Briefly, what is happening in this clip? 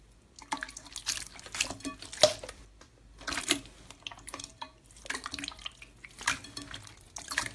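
Hands squeezing and kneading wet slime in a glass bowl: a dense run of wet squelches, pops and clicks.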